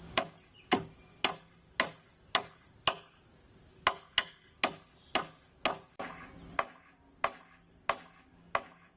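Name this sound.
hammer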